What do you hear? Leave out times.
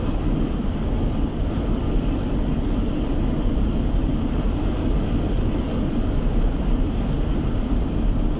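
Steady low rumble of tyre and engine noise heard inside a car's cabin while it cruises along an open road.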